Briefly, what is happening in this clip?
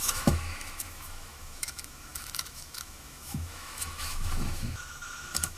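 Handling noise as a flat card is slid into place and pressed onto a gun's lower receiver.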